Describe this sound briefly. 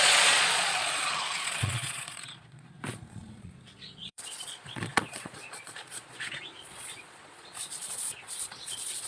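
Handheld electric circular-blade saw cutting plywood.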